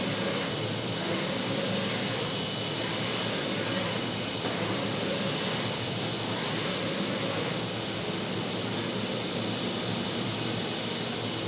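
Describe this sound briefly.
UV flatbed printer running while printing: a steady loud whir of fans and machinery.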